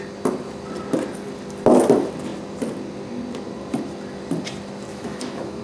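A cat pawing at a cardboard box after a ping pong ball inside it: light scattered knocks and scrapes on the cardboard, with one louder thump about two seconds in.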